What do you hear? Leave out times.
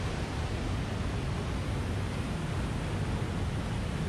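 Waterfall pouring into a plunge pool: a steady, loud rush of falling and churning water.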